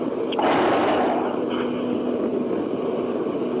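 Line noise on a recorded 911 telephone call: a steady hum under hiss, with a short burst of rushing noise about half a second in.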